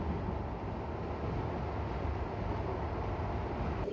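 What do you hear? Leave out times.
Keisei 3000-series commuter train heard from inside the car: a steady rumble of wheels on rail.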